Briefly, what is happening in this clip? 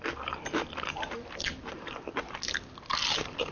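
A person chewing crispy deep-fried street food: a continuous run of irregular crunches and crackles as the food is bitten and chewed, with a few louder crunches along the way.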